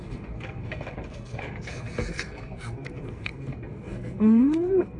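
Crisp crunching and chewing of a bite of fresh raw apple: a run of small sharp crunches. About four and a half seconds in comes a short hummed voice sound that rises and falls.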